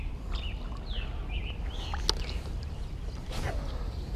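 Songbirds chirping: several short chirps that slide up and down in pitch, mostly in the first two seconds, with one sharp click a little over two seconds in.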